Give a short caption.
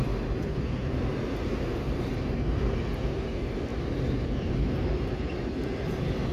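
Autorack freight cars rolling past at speed: a steady rumble of steel wheels on the rails.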